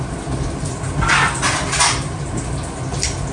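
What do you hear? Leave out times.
Metal tongs clinking against a frying pan while sautéed spinach is lifted out and laid on a plate.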